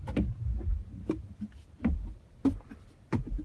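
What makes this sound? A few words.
handling noise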